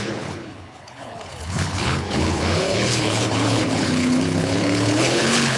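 A vehicle engine revving, its pitch rising and falling several times, quieter about half a second in.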